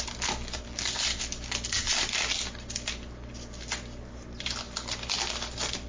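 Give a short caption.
Plastic wrapping and foil wrappers of trading card boxes and packs crinkling and tearing as they are opened by hand, in irregular bursts with short pauses.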